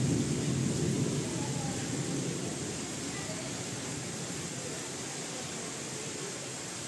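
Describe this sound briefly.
Heavy rain falling steadily with a constant hiss.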